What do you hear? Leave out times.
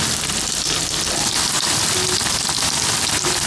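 Corn fritters sizzling in hot oil in a wok, with a steady hiss and many small crackling pops.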